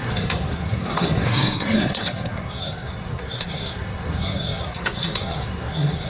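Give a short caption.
Hand tools and bolts clicking and knocking against metal as the mounting of a truck's A/C compressor is worked on, over a steady low mechanical rumble.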